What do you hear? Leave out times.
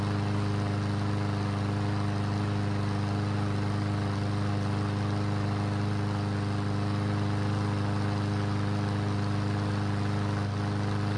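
Briggs & Stratton overhead-valve ReadyStart lawn mower engine running steadily at an unchanging speed, having started after its carburettor was cleaned following winter storage.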